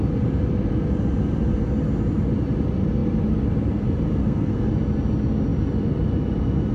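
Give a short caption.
Steady cabin noise of an Airbus A320 on final approach, heard from a window seat over the wing: engines and rushing air running evenly, with a constant low hum running through it.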